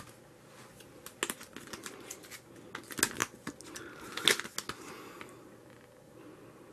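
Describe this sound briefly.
Plastic packaging and a folded paper instruction leaflet being handled and unfolded.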